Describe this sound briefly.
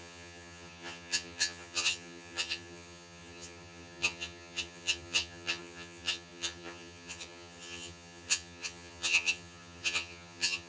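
A metal butter knife stirring and folding thick slime in a glass bowl, giving irregular sharp clicks and taps as the blade knocks the glass and works the sticky mixture.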